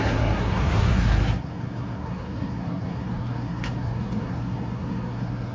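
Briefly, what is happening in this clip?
Bus engine running with a loud rushing hiss close by the bus.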